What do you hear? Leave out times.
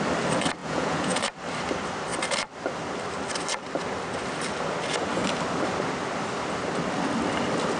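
Knife dicing a red onion on a wooden cutting board.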